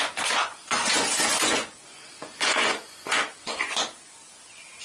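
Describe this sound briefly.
Thin vacuum-formed plastic packaging tray crackling and popping as hands press toy plastic furniture out of it, in dense bursts of sound.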